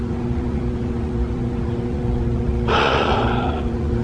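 A person's single breathy exhale, like a sigh, about three seconds in, lasting about a second. A steady low rumble and faint hum sit underneath throughout.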